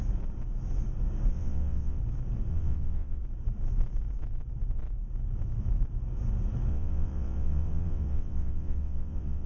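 Steady, unsettled low rumble of outdoor noise on the camera's microphone, with no distinct events.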